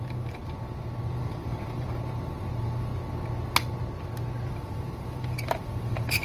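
Hard plastic parts of a fuel pump module clicking and knocking as they are handled and fitted together: one sharp click about three seconds in and a few more near the end, over a steady low hum.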